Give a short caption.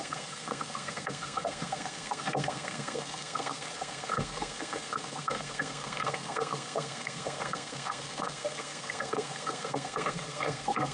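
Small waves lapping and slapping irregularly against a plastic kayak hull, making quick, uneven little splashes and taps.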